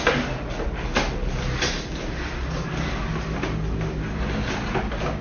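Gift-wrapping paper rustling and crinkling as a child's hands pull and tear it off a long box, with a few short sharp crackles.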